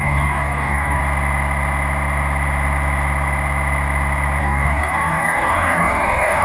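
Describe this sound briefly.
Light aircraft's piston engine and propeller running steadily, heard inside the cabin.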